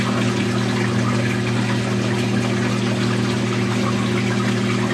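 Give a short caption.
Saltwater aquarium pumps and water circulation running steadily: a constant low hum under a continuous rush and trickle of water.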